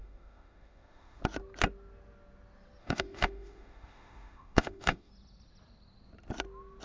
Sound effects > Objects / House appliances
250607 05h10ish Albi Madeleine - Traffic light crossing button
Subject : The crossing button at traffic lights being clicked/pressed Date YMD : 2025 06 07 (Saturday). Early morning. Time = Location : Albi 81000 Taarn Occitanie France. Hardware : Tascam FR-AV2, Rode NT5 with WS8 windshield. Had a pouch with the recorder, cables up my sleeve and mic in hand. Weather : Grey sky. Little to no wind, comfy temperature. Processing : Trimmed in Audacity. Other edits like filter, denoise etc… In the sound’s metadata. Notes : An early morning sound exploration trip. I heard a traffic light button a few days earlier and wanted to record it in a calmer environment.
Outdoor, button, France, FR-AV2, Early-morning, click, hand-held, WS8, Urbain, NT5, morning, traffic-light, Single-mic-mono, Occitanie, Mono, Albi, handheld, crossing, Tarn, 2025, Rode, City, Wind-cover, Tascam, Early, Saturday, pressing, 81000